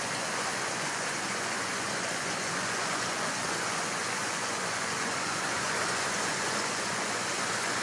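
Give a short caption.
Steady rush of flowing creek water.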